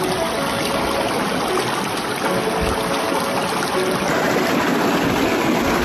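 Small rocky brook trout stream babbling and splashing over stones and a little cascade, steady throughout, louder from about four seconds in.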